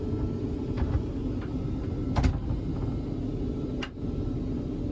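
Steady cabin drone of a Boeing 787 in flight, with a few clicks and knocks as the lavatory door is handled and shut. The loudest knock comes just before halfway, then a sharp click as the door lock is slid.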